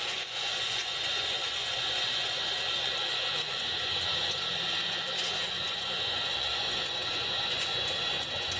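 Diced chicken and chopped onion sizzling steadily in hot oil in a metal frying pan.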